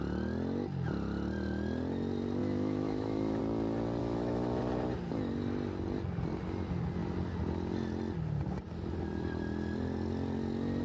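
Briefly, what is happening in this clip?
A home-modified dirt bike's engine pulling away and accelerating.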